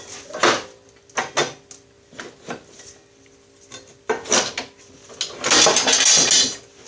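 Metal parts of a Snapper rear-engine rider's drive assembly (hexagon shaft, thrust washers, friction disc) clinking and knocking as they are worked into place by hand. A few light knocks come first, then a louder metallic rattle lasting about a second past the middle.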